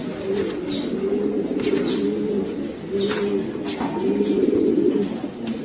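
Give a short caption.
A flock of domestic pigeons cooing continuously, many voices overlapping, with scattered short sharp clicks.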